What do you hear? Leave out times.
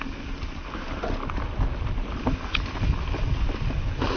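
Mountain bike rolling fast down a loose dirt trail: wind rushing over the microphone over a steady rumble from the tyres, with a few sharp knocks as the bike hits bumps.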